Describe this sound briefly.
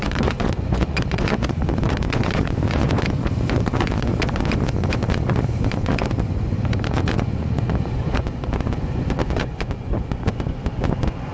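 Motorcycle engine running at road speed, heard from on the bike, with wind buffeting the microphone throughout.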